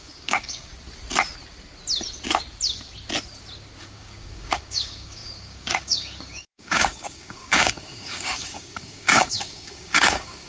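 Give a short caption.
Knife chopping green bananas into slices on a wooden cutting board.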